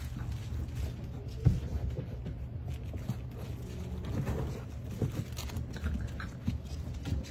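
Puppies moving about on a tile floor and blanket: scattered soft scratching, tapping and rustling, with a dull thump about two seconds in.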